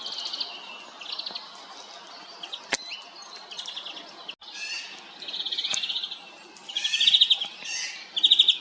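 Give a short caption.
Forest birdsong: European greenfinches and other small birds calling and twittering.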